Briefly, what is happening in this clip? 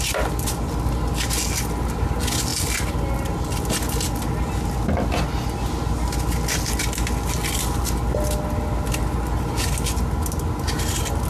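A spoon scraping the seeds out of halved zucchini: faint, scattered scrapes and clicks.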